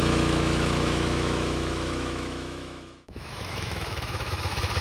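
Rokon Trail-Breaker two-wheel-drive motorbike engine running steadily at low revs while riding, fading away about three seconds in. Then an engine is heard again as a choppier, pulsing sound at low revs.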